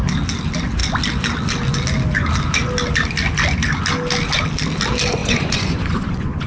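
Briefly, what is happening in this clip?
Remote-controlled electric kayak motor switched on and off.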